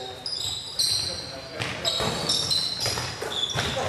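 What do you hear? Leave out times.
Basketball game in a gym: sneakers squeaking on the hardwood floor again and again, the ball bouncing, and players calling out.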